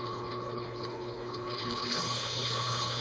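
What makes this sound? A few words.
drill press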